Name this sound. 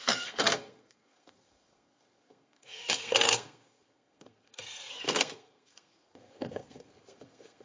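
power screwdriver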